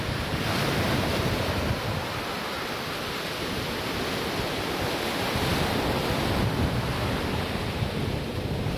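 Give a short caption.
Surf breaking and washing up the beach, with wind buffeting the microphone in a low rumble.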